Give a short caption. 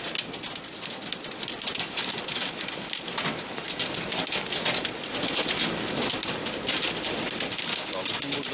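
Hail and rain drumming on a minibus's roof and windscreen, heard from inside the vehicle as a dense, continuous rattle of small impacts.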